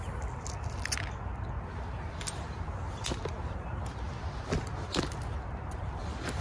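Creek flint being knapped into a knife blade: about six sharp, separate clicks as the knapping tool strikes the stone's edge and flakes come off, the loudest about three and five seconds in.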